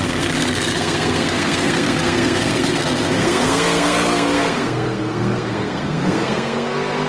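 Plymouth Cuda drag car's 500-cubic-inch stroker V8 held at steady revs, then rising in pitch as the car pulls away from the line. The pitch drops about four and a half seconds in and climbs again.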